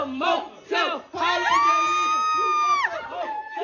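A group of young people shouting and yelling together, with one long high-pitched scream held for about a second and a half in the middle.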